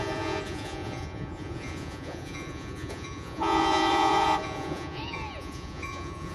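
Diesel freight locomotive's air horn sounding a chord of several notes at once: a softer blast lasting about a second at the start, then a louder, roughly one-second blast about three and a half seconds in, over a steady low rumble.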